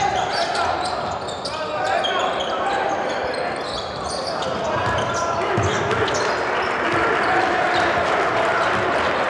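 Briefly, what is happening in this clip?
Basketball being dribbled on a hardwood court during live play, with short, repeated bounces amid voices shouting and calling in a large hall.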